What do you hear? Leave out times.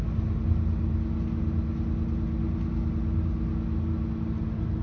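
Diesel engine of an ADL Enviro 400 double-decker bus heard from inside the passenger saloon: idling steadily at a stop.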